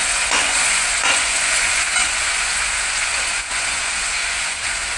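Chopped onion and spices frying in hot oil in a steel kadhai: a steady high sizzle, with a perforated steel spoon clinking sharply against the pan three times in the first two and a half seconds as it stirs.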